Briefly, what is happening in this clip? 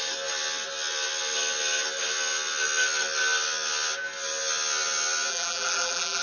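Hegner scroll saw running at mid-range speed, its jeweler's metal-cutting blade sawing slowly through thin mild steel (about 20 gauge) backed with MDF: a steady buzzing hum with a few brief dips.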